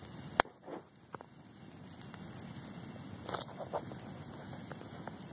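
Wood campfire burning with a steady low hiss and scattered sharp crackles and pops, the loudest just under half a second in and a small cluster about three and a half seconds in. The firewood is wet from rain.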